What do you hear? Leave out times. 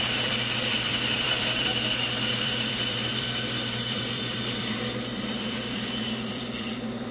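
Bandsaw running with a steady motor hum while its blade cuts straight down into a wooden block, a continuous sawing hiss.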